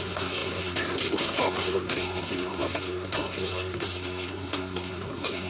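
Chopped garlic sizzling in hot oil in an iron wok, stirred with a metal spatula that scrapes and clicks against the pan many times, over a steady low hum.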